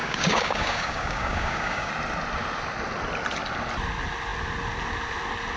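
Steady wind noise on the microphone, with a short splash about half a second in as the released largemouth bass goes back into the water.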